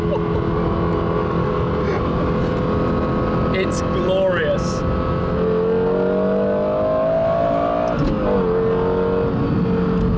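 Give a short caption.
Lexus LFA's 4.8-litre V10 heard from inside the cabin, pulling through the gears. Its pitch climbs under throttle and drops back sharply at a few upshifts, with steadier cruising between.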